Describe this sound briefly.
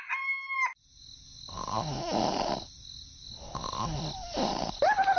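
Chickens calling.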